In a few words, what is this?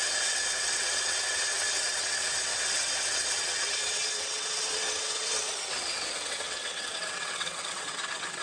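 track saw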